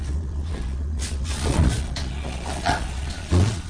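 A refrigerator door being opened and food containers handled: a few separate knocks and clunks, the loudest about one and a half seconds in and near the end, over a low steady hum.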